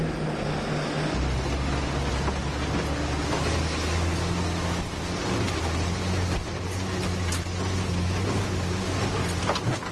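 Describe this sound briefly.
Off-road vehicle's engine running under load as it drives through deep water and mud, its note rising and falling with the throttle.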